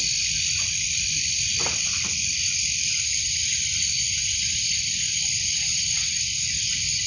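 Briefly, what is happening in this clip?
Chorus of night insects: a loud, steady, high-pitched shrill.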